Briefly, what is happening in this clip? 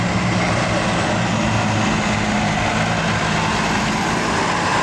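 Steady road-traffic noise.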